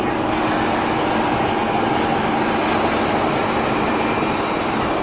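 Diesel engine of a Mercedes concrete mixer truck running steadily as the truck drives down a snowy dirt track, heard from inside the cab, with a steady hum over the rumble.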